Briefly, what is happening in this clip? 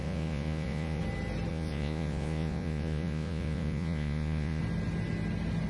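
Helicopter engine and rotor noise heard inside the cabin in flight: a loud, steady drone with a strong low hum and a faint high whine, unchanging throughout.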